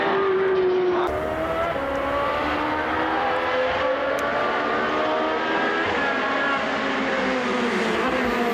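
About a second of a Ferrari F430 Challenge's V8 at high revs, then a Ferrari 458 Challenge's 4.5-litre V8 racing engine under power as the car comes toward the microphone on track. Its pitch climbs over the first few seconds, with a short click about four seconds in.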